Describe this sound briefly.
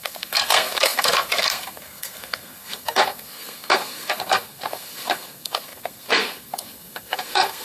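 Plastic toys being handled.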